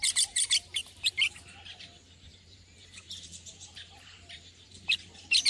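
Brown-breasted bulbul fledgling giving sharp begging calls for food: a quick run of about ten chirps in the first second and a half, then a few more near the end.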